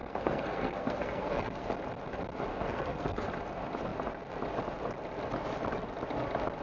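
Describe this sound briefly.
Off-road vehicle crawling slowly up a rocky mountain track.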